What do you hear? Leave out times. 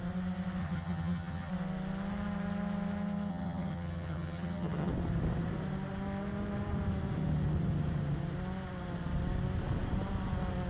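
Motor and propeller of a flying model aircraft, recorded onboard. It runs loudly.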